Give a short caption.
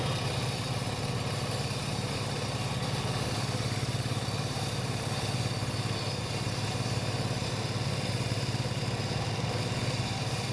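Walk-behind concrete cutter driven by a Kubota single-cylinder diesel engine, running steadily with a strong low rumble.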